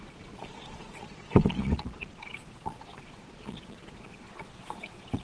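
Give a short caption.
Kayak being paddled: water splashing and lapping at the hull with paddle strokes.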